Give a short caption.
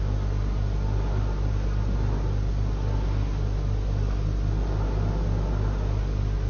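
A steady low hum.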